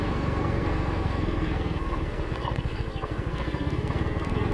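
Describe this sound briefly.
Motorcycle engine running steadily at low speed, a continuous low rumble.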